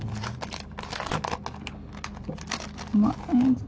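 Clear plastic packaging bag crinkling as a card is handled and slid out of it, a run of sharp crackles, the loudest a little over a second in.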